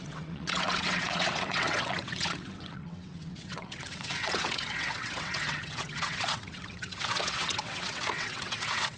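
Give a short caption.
Hands crumbling and squeezing wet sand-cement lumps in a plastic tub of muddy water.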